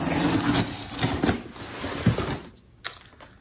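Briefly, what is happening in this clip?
A cardboard shipping box being opened and handled: irregular rustling and scraping with scattered small clicks, broken by a couple of brief pauses.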